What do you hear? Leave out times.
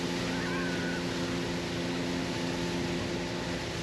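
Motorboat engine running steadily under load while towing two tubes.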